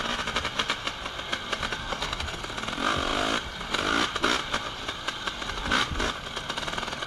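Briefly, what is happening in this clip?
Dirt bike engine being ridden over a rough track, its revs rising and falling as the throttle opens and closes.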